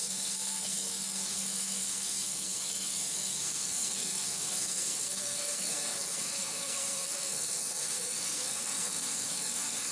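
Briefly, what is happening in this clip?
Wood-Mizer portable band sawmill running: a steady hum.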